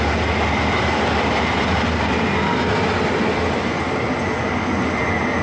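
Electric multiple unit commuter train passing close by at speed: a steady rush of wheel and rail noise that eases off a little about three and a half seconds in as the last cars go by.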